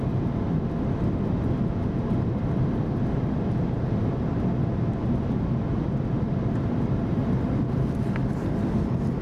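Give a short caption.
Cabin noise of an Airbus A330 with Rolls-Royce Trent 700 engines descending on approach: a loud, steady rumble of the engines and airflow over the fuselage, with a faint steady hum.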